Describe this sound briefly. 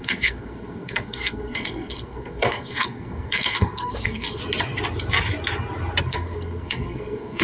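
Spatula scraping and tapping inside a plastic blender cup while scooping out a thick smoothie: scattered faint clicks and scrapes.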